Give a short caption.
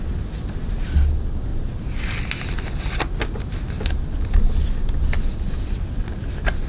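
Paper being folded and creased by hand: crinkling rustles and scratchy creasing strokes with small clicks, louder in a couple of bursts, over a low steady rumble.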